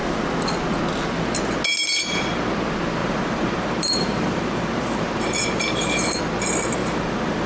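Small steel parts clinking against a steel welding table: one sharp, ringing clink about one and a half seconds in, then several lighter clinks later on, over a steady background noise.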